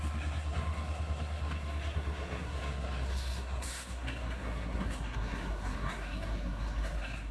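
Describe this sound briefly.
Diesel locomotives rolling past: first an RJ Corman GP10 switcher moving slowly.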